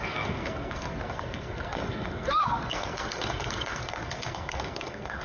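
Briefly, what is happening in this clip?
Table tennis balls clicking off paddles and tables in a hall with several matches going.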